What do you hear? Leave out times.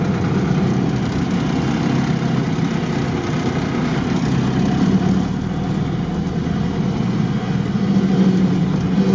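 Engine of a modified UAZ off-road 4x4 running steadily as the vehicle drives along.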